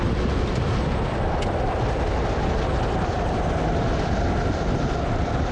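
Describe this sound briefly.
Sodi RX-8 rental kart's 270cc single-cylinder four-stroke engine running at racing speed, heard from the driver's helmet.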